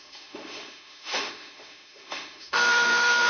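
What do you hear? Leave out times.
Pressure washer running, a steady whine with the hiss of its water jet spraying into a wet shag rug.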